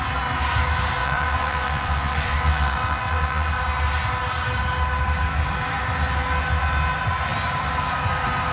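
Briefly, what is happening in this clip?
Football stadium ambience: a steady drone of many held horn tones over a low crowd rumble.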